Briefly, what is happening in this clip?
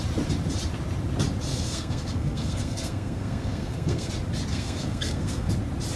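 Dry-erase marker drawing on a whiteboard: faint, short, irregular scratchy strokes.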